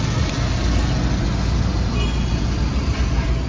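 The 2011 Hyundai Accent's engine idling steadily with the bonnet open: a low, even hum with no change in speed.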